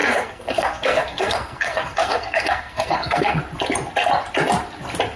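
German Shepherd lapping water from a plastic bowl, a steady run of quick wet laps, about three to four a second.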